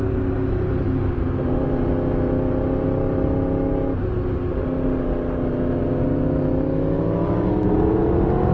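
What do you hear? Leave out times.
Motorcycle engine running hard through the gears, its pitch climbing and falling with the throttle and dropping suddenly at several shifts, over a steady low rush.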